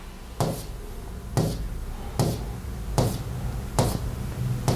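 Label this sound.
tap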